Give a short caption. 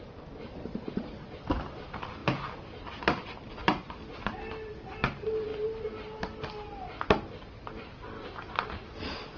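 Irregular taps, clicks and knocks of a paintbrush dabbing paint onto a silicone dive mask on a mannequin head and working the paint in a plate.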